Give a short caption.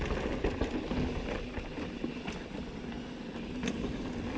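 Mountain bike descending a rough dirt trail: steady rolling rumble of the tyres with frequent rattles and clicks from the bike.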